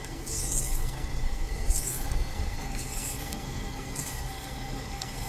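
Steel knife blade drawn across a wet whetstone: four hissing scrape strokes about a second apart, the last one fainter.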